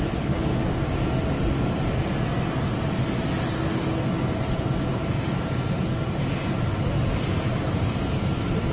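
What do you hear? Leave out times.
Jet engines of a twin-engine airliner at takeoff thrust as it lifts off and climbs away.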